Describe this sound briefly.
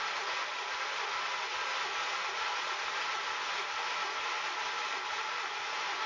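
John Deere 212 lawn tractor's Kohler single-cylinder engine starting up abruptly and running loud and steady.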